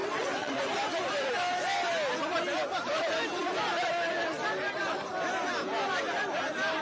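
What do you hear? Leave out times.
A large crowd talking and calling out all at once: loud, dense, unbroken babble of many voices.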